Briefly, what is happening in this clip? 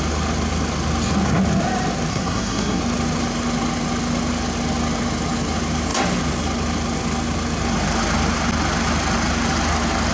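Heavy diesel machinery engines running steadily.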